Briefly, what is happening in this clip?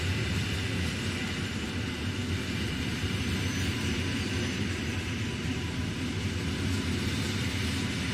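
Two coupled EN57AKM electric multiple units running past along a station platform.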